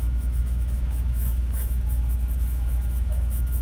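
Mechanical pencil scratching on sketchbook paper in short, irregular strokes, over a steady low hum.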